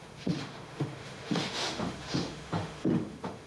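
A child's footsteps indoors, about two a second, walking and then climbing a staircase.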